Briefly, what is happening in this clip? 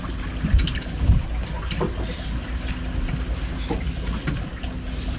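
Sounds on board a small fishing boat: a steady low rumble with a faint hum, wind on the microphone, and scattered knocks and thuds on deck.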